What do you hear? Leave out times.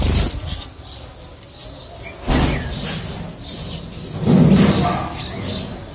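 House sparrows chirping repeatedly at the nest, many short high chirps, as an adult visits to feed the chicks. Three brief, louder rushing noises cut in among the chirps.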